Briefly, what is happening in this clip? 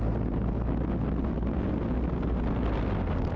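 Strong wind buffeting the microphone: a steady, loud low rumble with a rushing hiss over it.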